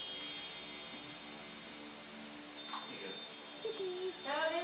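Chimes ringing: a cluster of high, bell-like tones struck together at the start, ringing on, then struck again several more times. A faint voice is heard briefly near the end.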